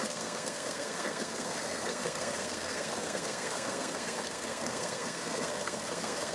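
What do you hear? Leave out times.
Water splashing and trickling steadily down the stacked basins of a multi-level polyresin tree-trunk outdoor fountain.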